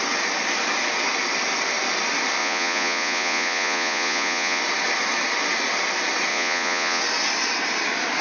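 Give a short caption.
LPG gas torch burning with a steady rushing noise, its flame heating a boiler end held in a vise up to silver-soldering heat.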